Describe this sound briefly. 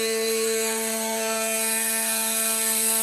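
1983 SuperTigre X25 4 cc two-stroke glow engine running on a test stand.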